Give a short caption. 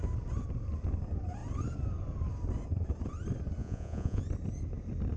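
Kyosho Mini-Z RC car heard from an action camera mounted on it while driving: the small electric motor's whine rises and falls with the throttle, over a heavy rumble of wind and vibration and many small knocks and rattles.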